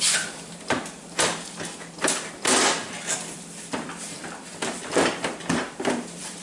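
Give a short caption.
Plastic hood of a Cub Cadet lawn tractor being worked into its mounting slots and handled: irregular knocks, clunks and scrapes, with several louder knocks spread through.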